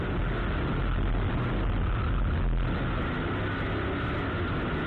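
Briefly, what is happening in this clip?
Bump-to-pass race car's engine running at racing speed, heard from inside the car; loud and steady for the whole stretch.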